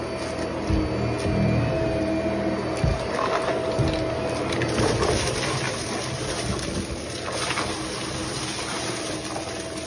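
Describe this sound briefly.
Stick vacuum cleaner running steadily while vacuuming a carpet strewn with small debris, with frequent irregular clicks and rattles as hard bits are sucked up.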